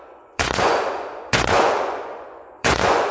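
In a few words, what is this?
pistol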